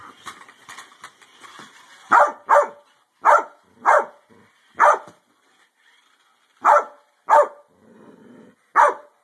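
Dog barking at a remote-controlled toy car: eight loud, sharp barks beginning about two seconds in, several coming in quick pairs.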